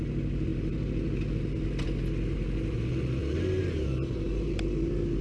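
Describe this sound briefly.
Motorcycle engines idling close by, the camera bike's among them, with several throttle blips that rise and fall in pitch.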